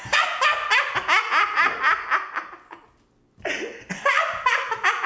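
Hearty laughter in two bouts, broken by a short pause about three seconds in.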